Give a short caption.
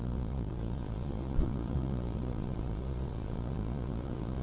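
Car driving on a paved road: a steady low rumble of engine and tyre noise, broken by occasional brief low thumps.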